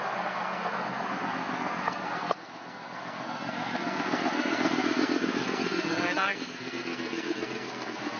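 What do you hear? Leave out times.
An engine passing by.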